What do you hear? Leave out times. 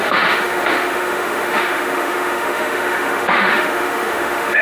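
Padded foam sparring sticks striking each other in a bout.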